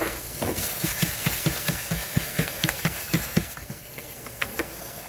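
A knife chopping on a cutting board during fish cleaning, in a quick, even run of about a dozen knocks at about four a second that stops a little before the end.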